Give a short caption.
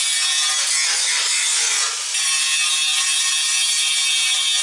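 A few light knocks and a short, loud metallic clank.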